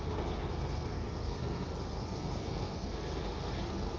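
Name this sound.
boat engine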